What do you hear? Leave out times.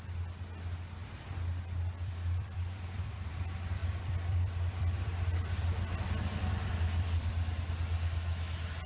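Israel Railways diesel locomotive going by with its passenger coaches.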